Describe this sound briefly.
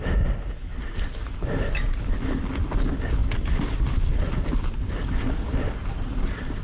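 Mountain bike ridden fast down a dirt forest trail.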